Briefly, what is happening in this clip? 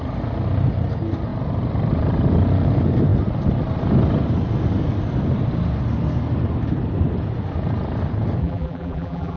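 Motorcycle riding through city traffic: the engine runs under a heavy layer of wind and road noise on the mic.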